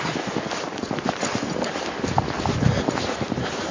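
Footsteps crunching in deep fresh snow, soft irregular crunches with a louder low thump about three seconds in.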